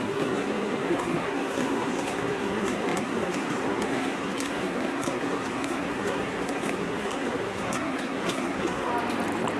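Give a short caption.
Eating by hand from a steel plate: fingers picking fish off the bone and mixing rice, with many small sharp clicks of fingers on the steel and chewing, over a steady background hum.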